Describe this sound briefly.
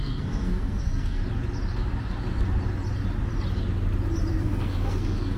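Outdoor ambience: a steady low rumble.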